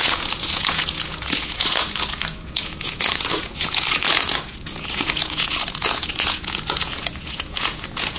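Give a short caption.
Foil wrapper of a Topps Chrome baseball card pack crinkling and tearing as gloved hands peel it open.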